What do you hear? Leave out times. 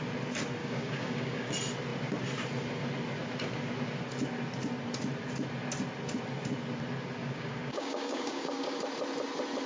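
Kitchen knife chopping vegetables on a cutting board: irregular knocks over a steady low hum.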